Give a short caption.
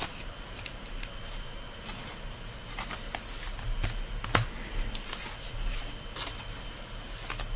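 Hockey trading cards being handled and flipped through by hand: faint, scattered clicks and rustles of card stock, over a low steady hum.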